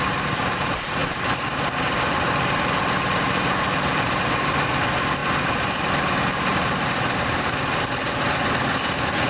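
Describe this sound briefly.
Twelve-blade organic-waste chopper run by a small horizontal diesel engine, running steadily under load as compost material is shoveled into its hopper. A steady high whine sits over the engine noise.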